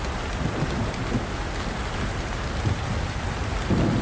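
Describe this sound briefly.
Heavy rain falling steadily, with two rolls of thunder in the latter half.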